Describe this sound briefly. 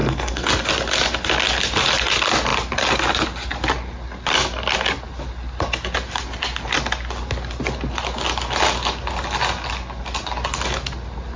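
Plastic MRE packaging being handled and opened: irregular crinkling and crackling with many small sharp clicks, coming in bursts with quieter stretches between.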